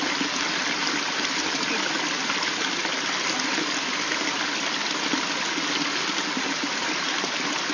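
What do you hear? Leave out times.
Small waterfall running low, water trickling and splashing down a mossy rock face in a steady rushing hiss.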